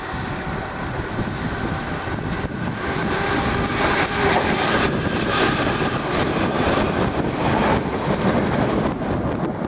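Irish Rail DART electric multiple unit passing beneath. A whine of several steady tones and a rail rumble build as it nears, are loudest about three to seven seconds in, then fade to a low rumble.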